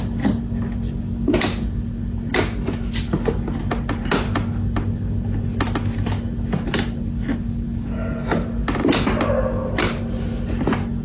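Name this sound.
handling clicks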